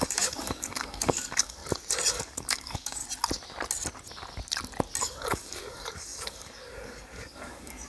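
Close-miked chewing and mouth smacking of crunchy squid salad: a dense, irregular run of wet clicks and crunches.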